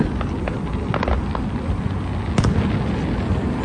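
Aerial fireworks going off: a scatter of sharp pops and crackles, with one louder bang about two and a half seconds in, over a steady low background noise.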